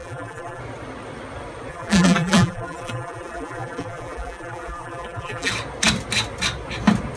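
Olive oil bottle set down with a sharp knock about two seconds in, followed by a scatter of light clicks and taps near the end, over a faint steady hiss.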